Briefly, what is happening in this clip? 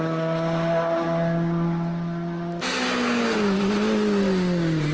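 Race car engines at full throttle in several separate passes, each rising in pitch through the gears and dropping at every shift. First comes an Alfa Romeo Alfetta GTV.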